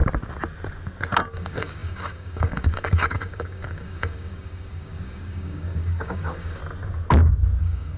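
Knocks, clicks and thunks of things being handled inside a car, over a low steady hum, with a sharp knock about one and a half seconds in and a heavy thunk near the end.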